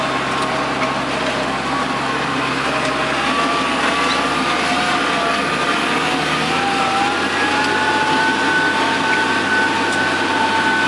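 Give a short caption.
Case CS 130 tractor engine running steadily under way, heard from inside the cab.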